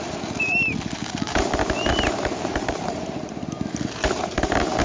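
Fireworks bursting overhead in a rapid run of crackles and bangs, with a couple of short whistles that rise and fall, about a second in and again about two seconds in.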